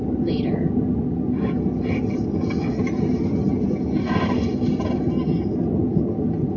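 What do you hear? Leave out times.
Steady low road and engine rumble inside a vehicle cruising on a motorway, with brief snatches of a voice from a broadcast playing in the cab.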